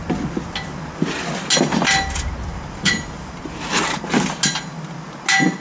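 Irregular sharp metallic clanks and knocks, about half a dozen, several ringing briefly: metal tools and parts handled while working in a Jeep Wrangler TJ's stripped rear tub.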